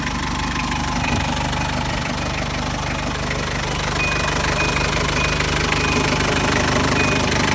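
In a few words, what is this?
diesel engine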